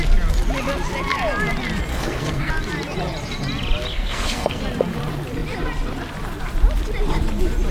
Nedělní rušné odpoledne na Skalce s oblíbeným bufetem. Skala je poutní místo nad Mníškem s barokním kostelíkem sv. Máří Magdaleny, bývalým klášterem, poustevnou a křížovou cestou, kam jezdí často výletnící z Prahy i z okolí. Kdysi tudy vedla Zlatá stezka, v zimě sem jezdí běžkaři z hřebenové červené trasy po hřebenech Brd. Z Řevnic sem vede historicky třetí nejstarší turistická značená cesta Klubu českých turistů v Čechách.